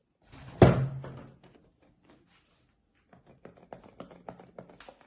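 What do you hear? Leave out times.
Clear plastic packaging bags crinkling as they are handled and pulled off rubber dinosaur hand puppets, with a few sharp thunks of toys set down on a table.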